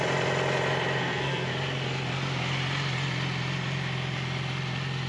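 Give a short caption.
2016 Yamaha YZF-R6's 599 cc inline-four idling steadily through an Arrow titanium slip-on exhaust.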